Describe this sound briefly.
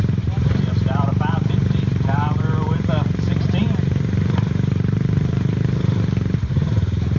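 A Kawasaki KFX450 ATV's single-cylinder four-stroke engine and a side-by-side UTV idle at the drag-strip start line.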